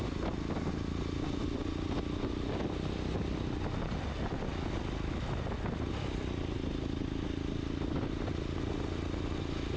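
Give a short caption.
Motorcycle running steadily at road speed, engine sound mixed with wind and road noise, picked up by a camera mounted on the rider.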